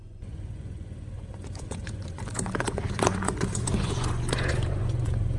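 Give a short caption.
A car tyre rolling slowly over objects and crushing them, over the low steady hum of the car's engine.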